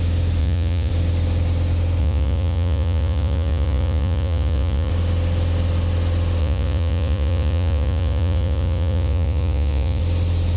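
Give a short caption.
Engine and propeller of a small single-engine plane droning steadily in flight, heard inside the cockpit as a loud low hum.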